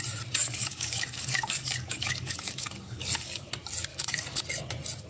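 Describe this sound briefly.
Metal spoon stirring a thin flour-and-water batter in a stainless steel bowl, with many light, irregular clicks and scrapes of the spoon against the bowl.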